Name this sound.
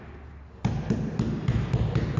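hand slapping glass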